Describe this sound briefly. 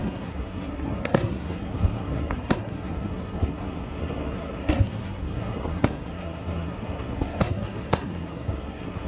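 Aerial fireworks display.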